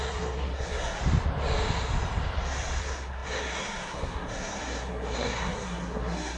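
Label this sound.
breathing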